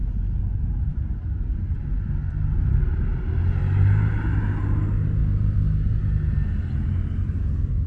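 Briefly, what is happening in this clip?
Road traffic on the street alongside.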